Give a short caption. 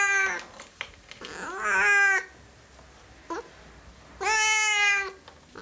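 Sphynx cat meowing.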